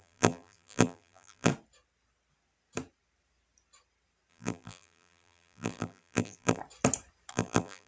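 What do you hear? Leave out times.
A series of sharp clicks or taps close to the microphone.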